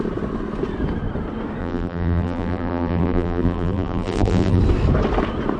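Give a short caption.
Riding noise of a Focus Thron2 6.8 e-mountain bike climbing a dirt trail: wind rushing over the microphone and knobby tyres rolling over dirt and leaf litter.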